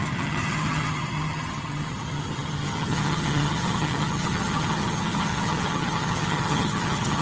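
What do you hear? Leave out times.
Maxxi Bimo Evo Xtreme rice combine harvester running steadily as it harvests, its engine and machinery droning without letup.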